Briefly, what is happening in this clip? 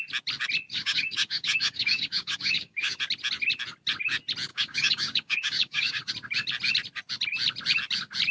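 Bird-lure recording of bulbuls calling nonstop.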